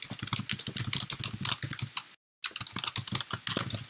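Typing on a computer keyboard, keys clicking rapidly in quick runs, broken once by a short dead-silent gap a little past halfway.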